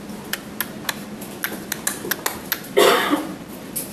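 About nine light, irregular clicks in under three seconds, then a short breathy sound about three seconds in.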